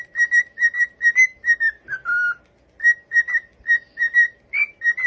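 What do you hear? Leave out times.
A pet parrot whistling a tune of quick, even notes.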